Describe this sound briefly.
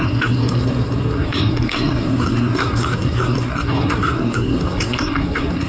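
Close-up mouth sounds of chewing fried tilapia: irregular small crunches and wet clicks.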